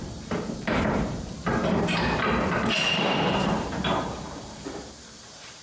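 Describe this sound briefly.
Cordless drill with a paddle bit boring up into a wooden overhead beam.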